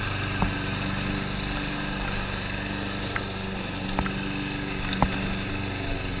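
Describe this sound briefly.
Lawn mower engine running steadily.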